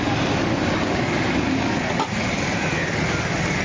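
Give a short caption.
Steady street din.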